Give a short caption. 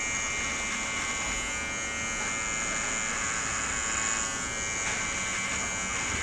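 Electric hair clippers buzzing steadily while trimming stubble on the neck and jaw.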